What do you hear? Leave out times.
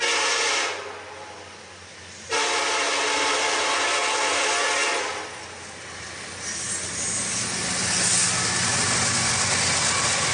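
Freight diesel locomotive horn sounding two blasts.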